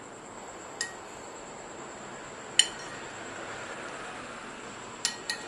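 Metal spoon clinking against a ceramic plate as it scoops up stir-fried food: four sharp chinks with a short ring, the loudest about two and a half seconds in and a quick pair near the end.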